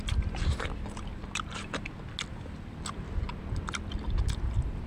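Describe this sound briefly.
Close-up mouth sounds of a man biting into and chewing a ripe yellow mango, with many short, sharp wet clicks scattered irregularly throughout, over a steady low hum.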